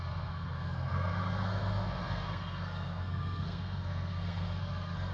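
1965 Ford 4000 tractor's three-cylinder engine running steadily as it pulls a plow, heard from a distance as a low drone that swells briefly about a second in.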